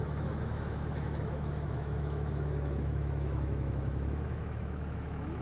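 John Deere 5045D tractor's three-cylinder diesel engine running steadily under load while driving a tractor-mounted round baler picking up straw. The steady engine note dips slightly about four seconds in.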